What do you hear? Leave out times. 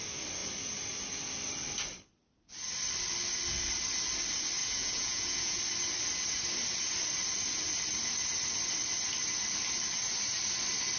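Lego Technic 42009 Mobile Crane's electric motors and gear trains running as the boom is lowered.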